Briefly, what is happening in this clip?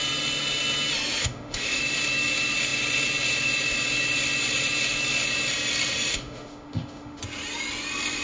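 Small 12-volt DC focus motor of a Hydro Products underwater vidicon camera driving the lens through its gear train.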